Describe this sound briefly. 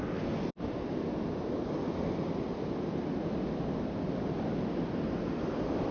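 Ocean surf breaking and washing up a sand beach, with wind buffeting the microphone.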